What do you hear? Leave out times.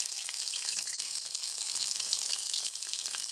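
Gram-flour (besan) battered chicken pakoras deep-frying in hot oil: a steady, dense sizzle full of fine crackling.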